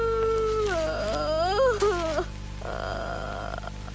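A high, wavering wailing voice that holds a note and then bends up and down in pitch for about two and a half seconds, followed by a shorter, rougher sound.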